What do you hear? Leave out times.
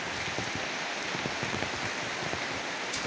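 Heavy rain falling steadily.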